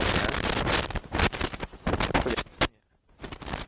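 Handling noise on a handheld dynamic microphone being set up for a test: a loud rustling rumble for about a second, then a run of knocks and clicks. It goes quiet about three seconds in, with a few more small clicks near the end.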